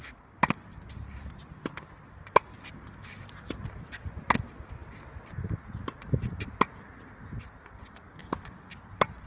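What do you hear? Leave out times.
Tennis balls struck by rackets in a volley drill on a hard court.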